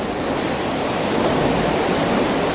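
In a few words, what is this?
wind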